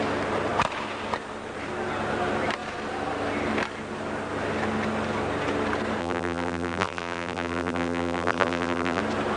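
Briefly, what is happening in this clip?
Rackets striking a shuttlecock during a badminton rally.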